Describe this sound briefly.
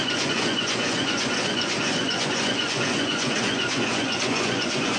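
Dakiou HBJ-D800 paper carton erecting machine running at speed as it folds and glues carton blanks: a fast, steady mechanical clatter.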